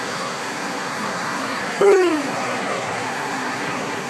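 A single short falling "whoo" shout from a water-slide rider about two seconds in, the loudest sound, over a steady rush of flowing water.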